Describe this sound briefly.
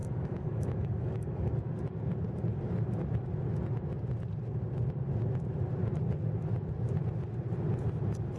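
Car driving: a steady low rumble of engine and road noise, with scattered faint ticks.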